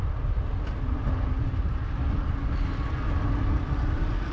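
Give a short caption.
Wind and road rumble on an action camera's microphone from a moving electric bike: a steady, fluttering low rumble, with a faint hum in the background at times.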